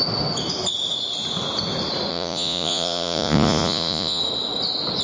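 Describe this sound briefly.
Basketball play on a hardwood gym court.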